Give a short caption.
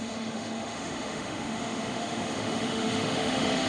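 Indian Railways electric locomotive approaching on the track.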